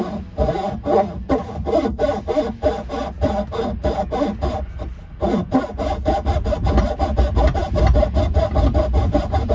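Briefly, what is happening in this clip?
Hand rip saw cutting down the grain of a wooden board held in a vise, in rapid, even back-and-forth strokes with a couple of brief pauses.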